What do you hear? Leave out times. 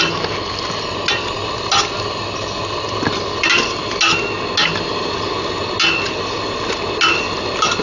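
A metal ladle stirring curry in a stainless steel pot, clinking sharply against the pot's sides at irregular intervals over a steady sizzle of the simmering coconut-milk curry.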